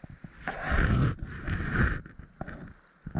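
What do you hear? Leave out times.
Kayak paddling down a shallow river: paddle blades dipping and splashing, with water rushing and sloshing against the hull and many small clicks and knocks.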